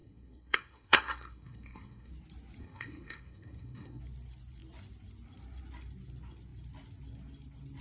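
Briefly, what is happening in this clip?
Westclox Pocket Ben pocket watch handled in the hand while its case back is opened.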